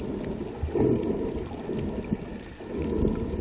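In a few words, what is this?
water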